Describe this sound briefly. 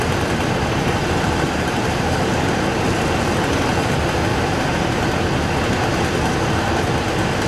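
Fire engine running steadily with its pump working, and a fire hose spraying water, as one constant rumble and rush.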